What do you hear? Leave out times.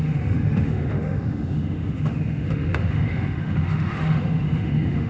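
Double-stack intermodal freight train rolling past: steel wheels on rail give a steady rumble.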